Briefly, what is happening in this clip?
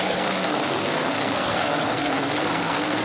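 A pack of winged sprint cars racing together, several engines running loud at once, their pitch rising and falling as they go through the turn.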